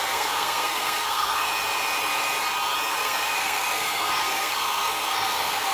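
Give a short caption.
Hand-held hair dryer running steadily, its motor whining at one fixed pitch over the rush of air as it blows across wet acrylic paint.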